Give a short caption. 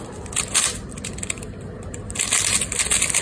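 3x3 speedcube turned rapidly by hand during a timed solve: bursts of quick plastic clicks and clacks as the layers snap round. The bursts are broken by short pauses.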